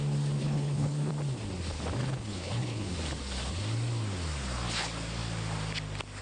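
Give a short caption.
Jet ski engine running at a steady pitch under way with water spray and wind rushing past.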